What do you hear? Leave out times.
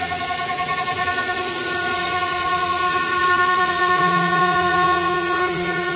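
Spindle of a 5-axis CNC router cutting wood: a steady high whine with several pitched overtones.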